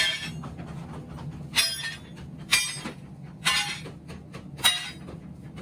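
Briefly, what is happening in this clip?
Flat steel plate blanks clanking as they are handled and dropped onto the metal bed of a truck, about six sharp ringing clanks with pauses between them.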